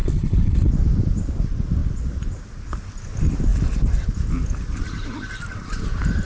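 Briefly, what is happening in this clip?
Low, uneven rumbling and knocking of handling noise on a body-worn microphone.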